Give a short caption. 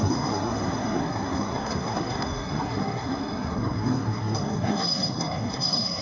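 Siemens Combino Supra tram running past close by.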